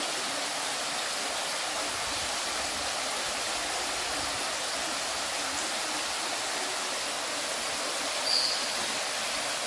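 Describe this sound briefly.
Water fountain running steadily: falling water splashing and spraying in an even, unbroken hiss.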